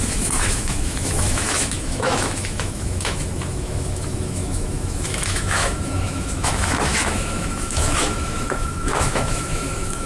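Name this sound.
footsteps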